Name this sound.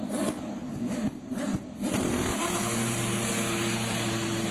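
race car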